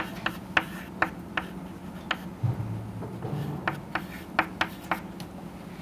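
Chalk on a chalkboard as small numbers are written: a string of sharp, irregular taps, several a second, that stops about four and a half seconds in.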